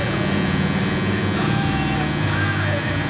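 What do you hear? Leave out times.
Electric tattoo machine buzzing steadily as its needle works into the skin of a forearm, lining a tattoo.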